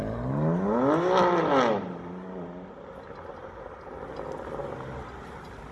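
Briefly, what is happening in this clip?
A car engine revving up hard.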